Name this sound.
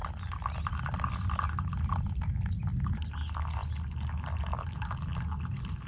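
pouring water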